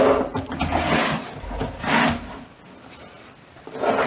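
Wooden project box scraping and rubbing on a tabletop as it is turned and slid by hand: a loud scrape just after the start, a couple of softer ones, a quiet second, then more handling near the end.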